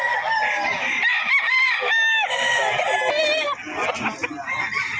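Several gamecocks crowing over one another, overlapping crows at different pitches with clucking in between.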